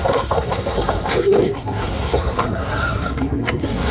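Chickens clucking quietly now and then, with one short call about one and a half seconds in.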